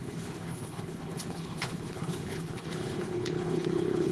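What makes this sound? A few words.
vehicle engine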